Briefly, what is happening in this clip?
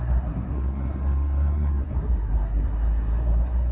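Diesel engines of single-deck buses pulling away and turning past, a steady low engine drone.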